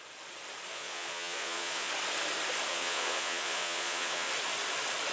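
A small stream running and spilling in little falls over flat rock ledges: a steady rush of water that fades in over the first two seconds.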